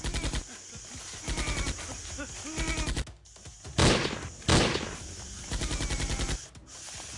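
Automatic gunfire in four short rapid bursts, with two single loud shots about three and a half and four and a half seconds in.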